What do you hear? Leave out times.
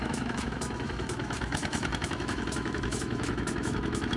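Single-cylinder diesel engine of a Kubota walking tractor running steadily with a rapid chugging beat while pulling a trailer loaded with rice sacks.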